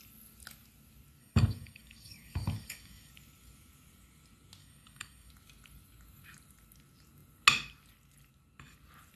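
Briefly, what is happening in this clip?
A metal spoon stirring crushed chalk into a thick chocolate paste on a ceramic plate, with a handful of sharp knocks and clinks of spoon on plate.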